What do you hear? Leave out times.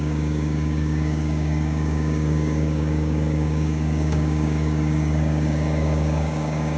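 Kubota BX1850's three-cylinder diesel engine running steadily at a raised speed.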